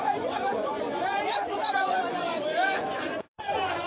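A woman speaking, with several other voices chattering over and around her in a crowd. The sound cuts out for a split second near the end.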